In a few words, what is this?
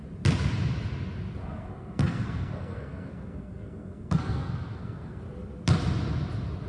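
basketball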